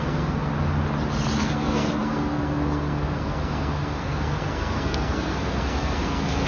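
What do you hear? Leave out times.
Steady low engine hum of motor traffic, with a few faint clicks.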